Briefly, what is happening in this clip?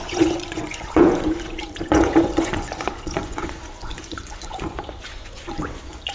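Paint roller cover being squeezed and sloshed by hand in a bucket of water, rinsing out emulsion wall paint, with irregular splashing and squelching.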